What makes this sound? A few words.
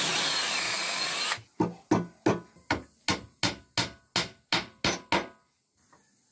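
drill and hammer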